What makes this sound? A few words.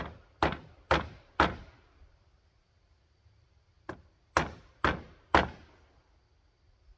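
hammer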